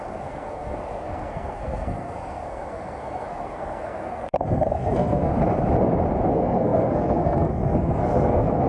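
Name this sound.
wind noise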